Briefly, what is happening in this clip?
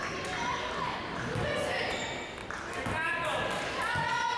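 Basketball dribbling and bouncing on a hardwood gym floor, with players' and spectators' voices and calls echoing in the large gym.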